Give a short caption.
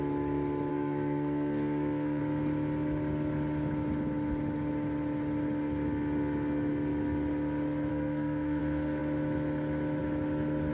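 A fishing boat's engine running at a steady speed: a constant, even drone that does not rise or fall.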